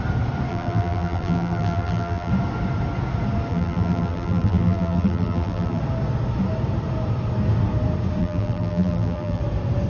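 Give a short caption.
Berlin S-Bahn class 485 electric train heard from inside the passenger car: a steady low rumble of wheels and running gear, with a thin whine that slowly falls in pitch as the train loses speed.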